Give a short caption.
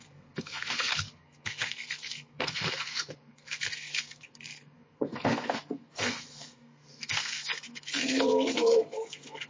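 Plastic wrapping and foil baseball-card packs crinkling and rustling in many short, irregular bursts as sealed card boxes are unwrapped and the packs are pulled out and stacked.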